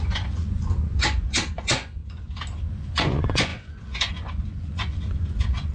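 Hammer striking a steel rod on a metal vise stand: a series of sharp, irregular metallic blows, the loudest bunched about one and a half to three and a half seconds in, over a steady low rumble.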